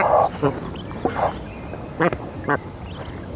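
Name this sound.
goose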